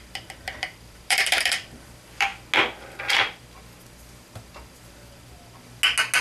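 Plastic jar of loose mineral powder foundation (Bare Minerals) tapped and shaken to dump powder into its cap: several short bursts of rapid clicking and tapping.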